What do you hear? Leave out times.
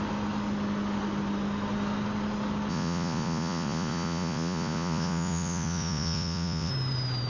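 Polaris RZR Pro R's 2.0-litre four-cylinder engine running at steady high revs as the side-by-side drives fast on a dirt track, with tyre and wind noise underneath.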